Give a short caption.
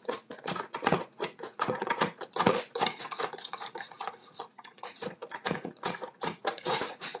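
Raw potatoes being sliced on a plastic mandoline slicer over a glass bowl.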